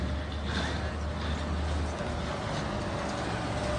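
City street traffic noise, with a low engine rumble that drops away a little over two seconds in.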